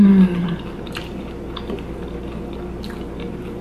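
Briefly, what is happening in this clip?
A close-miked mouthful of poutine (crispy fries in gravy with melted vegan mozzarella) being bitten and chewed.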